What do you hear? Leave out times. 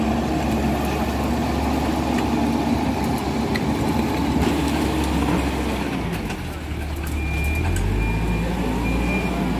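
Hidromek 102B backhoe loader's diesel engine revving up and down repeatedly as it works.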